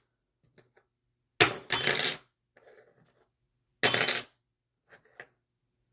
Sound effects > Objects / House appliances
METLImpt-Samsung Galaxy Smartphone, CU Metal Wrench, Drop Nicholas Judy TDC
A metal wrench drop.
drop, foley, metal, Phone-recording, wrench